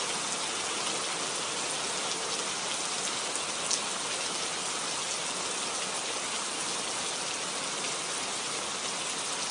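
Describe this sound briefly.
Steady rain falling into a puddle, an even hiss that does not let up.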